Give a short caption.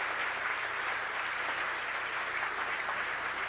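Crowd applauding steadily, a dense wash of many hands clapping.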